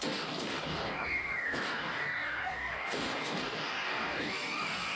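Revolver fired about five times in uneven succession, over a crowd screaming and shouting in panic.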